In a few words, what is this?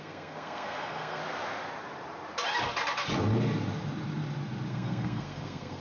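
car engine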